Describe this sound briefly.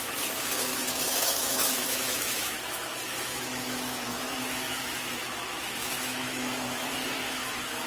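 Bagless upright vacuum cleaner running steadily over carpet and sucking up a sprinkled mix of small crunchy debris. The motor's hum wavers slightly, and a crackling hiss of debris going up the cleaner swells and fades in patches.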